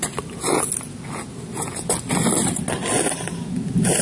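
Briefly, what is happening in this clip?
Footsteps crunching faintly and irregularly on dry, gravelly ground.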